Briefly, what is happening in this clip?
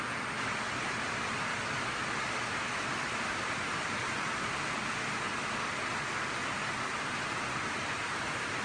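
Heavy spring rain downpour, a steady, even hiss of rain falling, heard from under a carport roof.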